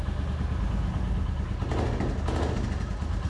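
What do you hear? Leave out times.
Royal Enfield Classic 350's single-cylinder engine idling steadily.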